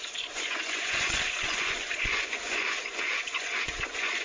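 Steady crackling rustle of a Doritos chip bag being handled, with scattered sharp clicks.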